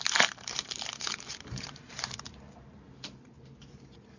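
Foil wrapper of a Panini Certified trading-card pack crinkling and tearing as it is pulled open by hand, dying down after about two and a half seconds.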